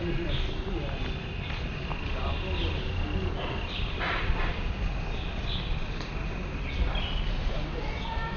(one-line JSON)
{"title": "Minde Park, Zhonghe Dist. - Walking through the park", "date": "2017-04-30 17:22:00", "description": "Walking through the park, sound of the birds, traffic sound, Child", "latitude": "25.00", "longitude": "121.47", "altitude": "20", "timezone": "Asia/Taipei"}